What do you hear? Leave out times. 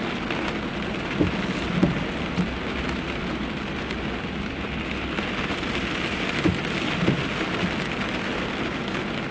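Heavy downpour of rain falling steadily.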